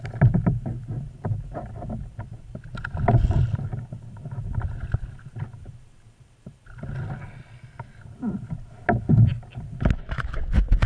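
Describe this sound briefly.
Largemouth bass splashing and thrashing at the surface as it is fought beside a plastic kayak, with several sharp knocks and bumps against the hull and a low rumble between them.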